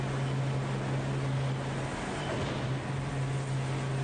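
Forge furnace running: a steady roar with a constant low hum underneath and no hammer blows.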